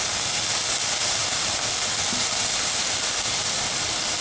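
Steady sizzling hiss of shallots, onion and dried red chillies frying in hot oil in a pan as lemon juice is squeezed in.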